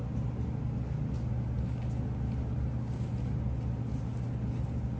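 A steady low hum or rumble of machinery, with faint rustling of dry corn husks as ears of sweet corn are picked up and handled.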